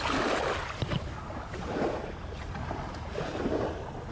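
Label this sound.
waves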